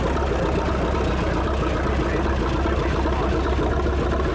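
Engine of an early steel-wheeled antique tractor running steadily at low speed as it is driven past.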